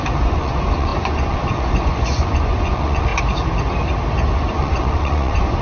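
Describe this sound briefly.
Steady road and engine noise inside the cabin of a moving car, with a few faint clicks.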